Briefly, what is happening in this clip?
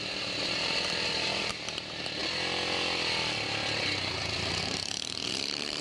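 Single-cylinder four-stroke engine of a 441 BSA Metisse scrambler racing over rough ground, its revs climbing and falling as the throttle is worked, with a few brief dips where the rider rolls off before opening up again.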